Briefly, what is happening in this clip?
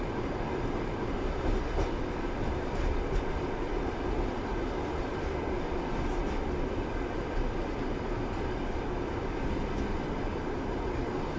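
Passenger railway carriage running along the track: a steady rumble of wheels on rails.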